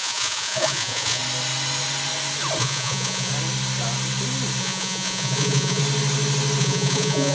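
A DIY CNC router's end mill takes a finishing cut around 6082 aluminium plate, giving a steady machining hum over the constant hiss of the lubricant spray. The hum grows stronger a little after two and a half seconds in and shifts pitch near the end.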